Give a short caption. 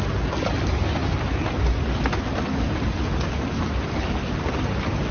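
Steady rain falling on a garden, with separate drops heard tapping now and then.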